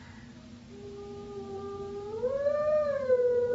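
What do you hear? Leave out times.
A high voice slowly sings an improvised lullaby on 'la' in four separate phrases of long notes that glide up and down, over a steady low hum.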